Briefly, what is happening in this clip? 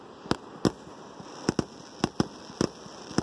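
Fireworks going off in quick succession.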